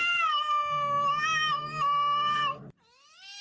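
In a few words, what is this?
cat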